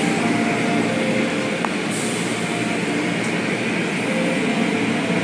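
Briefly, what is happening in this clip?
Automatic car wash heard from inside the car: water spray and spinning blue cloth brushes sweeping over the body and windows in a steady wash.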